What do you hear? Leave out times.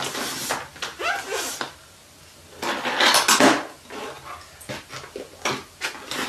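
A laptop's cardboard retail box being handled and opened by hand: cardboard sliding and rubbing as the lid comes off.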